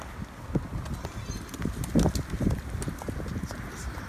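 Footsteps on concrete, a run of uneven knocks that come thickest about two to three seconds in, over a low rumble.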